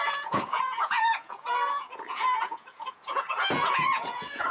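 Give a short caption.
A flock of chickens clucking continuously in overlapping short calls, with a rooster crowing among them.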